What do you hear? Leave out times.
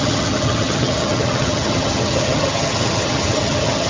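Stir-fry cooking in a wok: a steady sizzle over a low hum while a silicone spatula turns the pork, quail eggs and vegetables.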